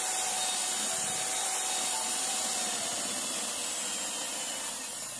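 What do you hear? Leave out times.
Panasonic electric hand mixer running steadily, its beaters whipping eggs, sugar and SP emulsifier in a stainless steel bowl toward a thick, pale ribbon-stage foam.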